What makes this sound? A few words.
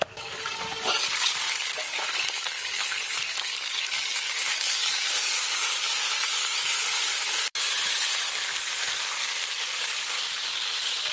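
mortar and pestle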